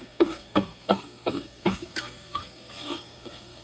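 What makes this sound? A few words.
paintbrush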